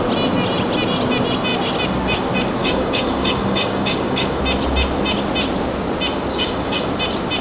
Soundscapes > Nature
Red-breasted nuthatch / sittelle à poitrine rousse Tascam DR-60 LOM Uši Pro (pair)